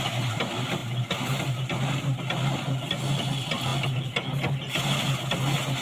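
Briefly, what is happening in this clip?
Engine-driven rice thresher running steadily while paddy bundles are held against its spinning drum. There is a constant low hum, with a dense rattle and crackle of stalks and grain being beaten loose.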